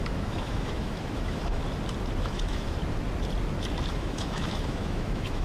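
Small water splashes and drips around a kayak's hull, from a fish at the surface beside the boat, coming as a scatter of short splashes that grow more frequent from about two seconds in.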